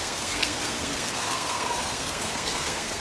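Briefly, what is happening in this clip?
Steady heavy rain falling, its level shifting at a few cuts.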